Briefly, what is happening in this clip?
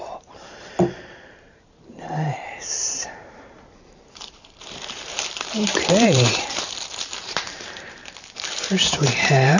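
A cardboard shipping box being opened by hand: packing tape slit with a pocketknife and ripped, cardboard flaps pulled open, and plastic and bubble wrap crinkling as they are handled, in many short sharp rips and rustles. A man's voice comes in a few times without clear words.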